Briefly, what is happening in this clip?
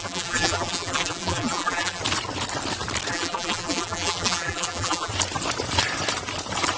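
Burro hooves clip-clopping steadily on a paved road, heard up close from the pack saddle the camera rides on, with a continuous run of small knocks and clatter.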